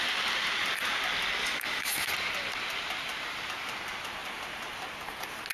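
Steady outdoor hiss with a few scattered light ticks and patters, fading slightly and cutting off abruptly near the end.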